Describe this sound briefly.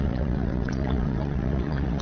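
Water sloshing and splashing close to the microphone over a steady low hum.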